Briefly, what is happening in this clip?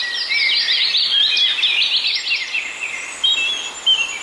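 Small birds chirping in a dense chorus of rapid, overlapping high trills.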